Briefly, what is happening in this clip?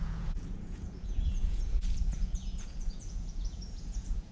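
Small birds chirping in quick, repeated high notes over a low rumble of wind and footsteps on the microphone.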